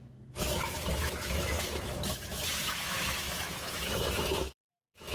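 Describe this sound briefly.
Tap water running into a stainless steel bowl of rice in a steel sink while a hand swishes the grains to rinse them. After a short break, a series of sharp clicks and knocks as the pot is set into an Aroma rice cooker and its lid is put on.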